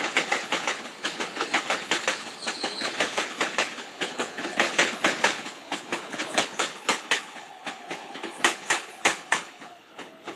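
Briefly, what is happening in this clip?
New York City subway trains passing at close range.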